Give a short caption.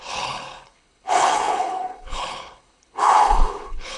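A man taking about three deep breaths, in and out, each one plainly audible. He is demonstrating abdominal (belly) breathing, inflating the abdomen as he breathes in.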